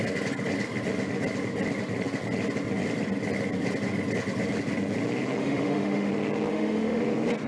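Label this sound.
car engine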